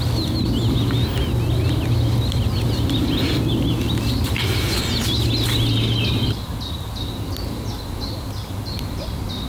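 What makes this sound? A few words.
birds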